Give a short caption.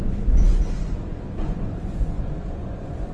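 Interior running noise of a tram moving along its rails: a steady low rumble.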